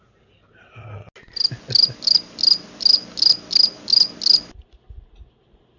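A cricket chirping, nine high chirps at about three a second, which stop abruptly near the end.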